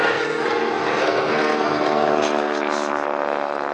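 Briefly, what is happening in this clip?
Boeing Stearman biplane's nine-cylinder Pratt & Whitney R-985 radial engine and propeller droning loudly on a close pass.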